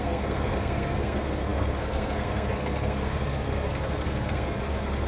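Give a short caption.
Concrete mixer truck's diesel engine running steadily during a pour, with an even low hum.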